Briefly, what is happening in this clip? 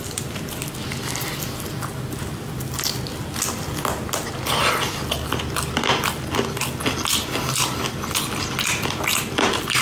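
Fried chicken wings being bitten and chewed.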